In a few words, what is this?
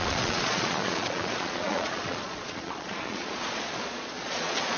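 water splashing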